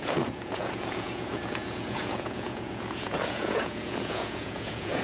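Pickup truck engine idling while it warms up in deep cold, with wind on the microphone. A few short knocks and rustles as the driver's door is opened.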